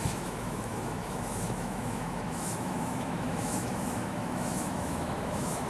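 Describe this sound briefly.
Oiled hands gliding over and kneading bare skin of a thigh: soft slick rubbing strokes that recur irregularly, over a steady background hum.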